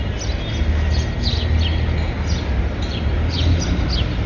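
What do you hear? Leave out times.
Birds chirping steadily over a low wind rumble on the microphone.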